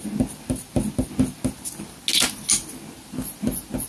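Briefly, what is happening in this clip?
Faber-Castell Polychromos coloured pencil making short, faint strokes on hot-press watercolour paper.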